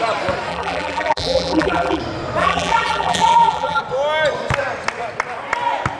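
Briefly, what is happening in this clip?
Basketball game sound in a gym: a ball bouncing on the hardwood court with repeated knocks, mixed with players' and spectators' voices calling out, all echoing in a large hall.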